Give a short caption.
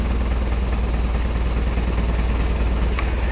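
Safari vehicle's engine running steadily, a constant low hum.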